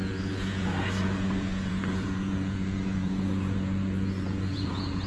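Steady low machine hum, like an engine or other machinery running, with a few faint high chirps over it.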